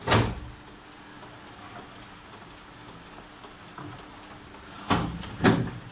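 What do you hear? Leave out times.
Paper cassette drawers of a Canon imageRUNNER 3030 photocopier being pulled out and pushed shut.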